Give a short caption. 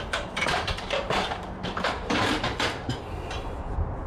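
Irregular knocks, taps and clatter from handling and fixing a telephone cable run along timber beams and brickwork, with a steady low hum underneath.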